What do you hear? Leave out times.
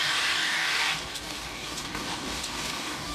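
Vacuum cleaner running steadily as its hose wand sucks dirt and debris off a tractor cab floor, with short rattles and knocks as debris goes up the hose and the nozzle bumps the metal.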